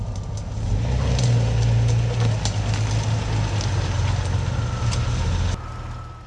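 Jeep Cherokee engine running at low speed as it crawls along a rough dirt trail, louder about a second in, with scattered sharp cracks from the tyres rolling over the track. It drops quieter near the end.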